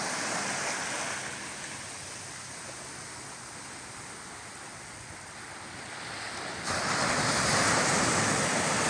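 Small ocean waves breaking and washing up at the shoreline, a steady rush of surf. It eases off after a second or so, then turns suddenly louder about six and a half seconds in as a wave breaks close by.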